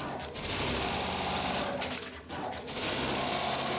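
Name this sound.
sewing machine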